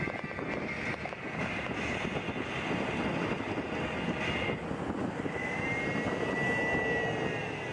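Steady rush of traffic passing on a highway, mixed with wind. A high whine rises and falls about five and a half seconds in, as a vehicle goes by.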